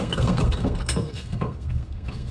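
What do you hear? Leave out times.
Hand ratchet wrench clicking in quick runs, with short pauses, as the muffler's bolts are worked loose.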